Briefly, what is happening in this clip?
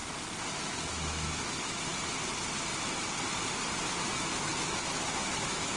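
2005 Subaru Forester's flat-four engine idling with the air conditioning on, heard close from the open engine bay as a steady, noisy hum, while refrigerant is fed in from a recharge can.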